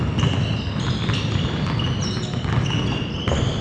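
Several basketballs being dribbled hard and fast on a hardwood gym floor, a quick, uneven patter of bounces, with short high squeaks of sneakers on the wood scattered through it.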